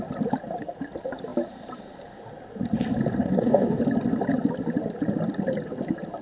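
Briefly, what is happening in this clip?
A scuba diver breathing through a regulator, heard underwater.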